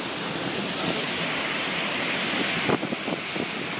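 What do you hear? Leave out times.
Churning white wake water rushing and hissing behind the stern of the high-speed car catamaran ferry Max Mols under way.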